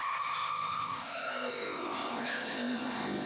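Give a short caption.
Drift cars' engines revving up and down repeatedly as they slide through the corners, with tyres screeching on the asphalt.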